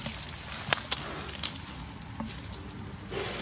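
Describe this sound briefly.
A dog digging at a hole in grassy ground.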